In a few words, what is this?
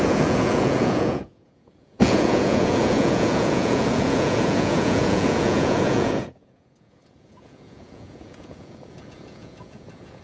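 balloon burner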